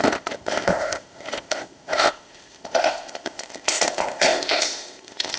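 Scattered light clicks, ticks and rustles, with one sharper tick about half a second in, a near-quiet stretch in the middle and a quick cluster of ticks around three and a half seconds in.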